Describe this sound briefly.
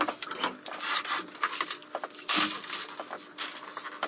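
Intermittent sharp metallic clinks and rattles of tools and bolts being handled while fitting aluminium end plates to a CNC router frame, in about eight short separate bursts over a faint steady hum.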